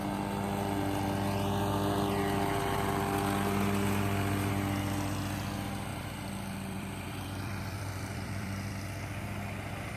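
Zero-turn riding mower running steadily with its blades cutting tall grass as it passes close by. It is loudest about three and a half seconds in, then grows quieter as the mower moves off down the lane.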